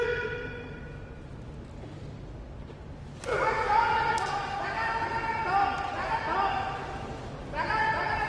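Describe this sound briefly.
Sumo referee (gyoji) shouting his calls in a large hall.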